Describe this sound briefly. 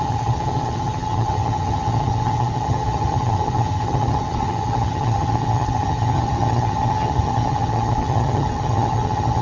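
Electric stand mixer running steadily, its paddle beating chocolate cake batter as flour is added.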